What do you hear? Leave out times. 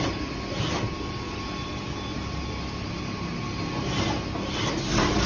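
Industrial sewing machine stitching the side seam of a blouse: a steady motor hum throughout, broken by a few short louder stretches of stitching and fabric handling.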